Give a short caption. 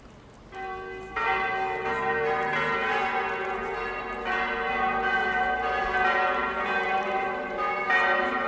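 Church bells of St. James Church ringing, struck over and over.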